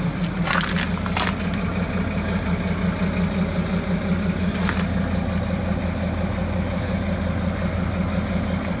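A steady low mechanical hum, like an engine idling, with three short crunches of footsteps on gravel: two about half a second in and one near the middle.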